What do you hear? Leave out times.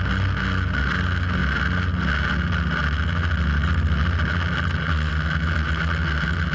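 Quadcopter's electric motors and propellers buzzing loudly and steadily in flight, heard from on board.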